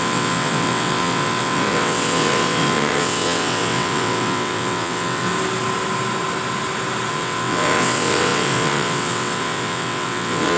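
Automatic roll printing machine running as packaging film is printed: a steady mechanical noise with a constant whine, briefly louder twice in the second half.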